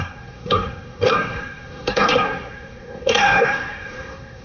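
A metal wrench clinking against a brass threaded fitting and the steel hose reel as the fitting is tightened a few turns: about five sharp metallic clinks that ring briefly, in the first three and a half seconds.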